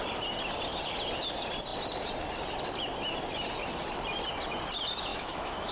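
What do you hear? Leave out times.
Steady wind and road noise on a camera moving along a road.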